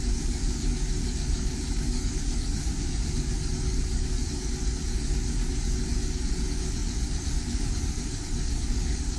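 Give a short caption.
Laser engraver running while it engraves a glass on a rotary attachment: a steady mechanical hum with low tones that come and go as the head moves.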